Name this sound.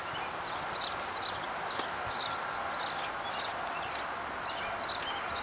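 footsteps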